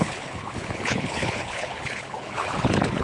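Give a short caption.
Wind buffeting the microphone in uneven gusts, over choppy lake water lapping against a canoe.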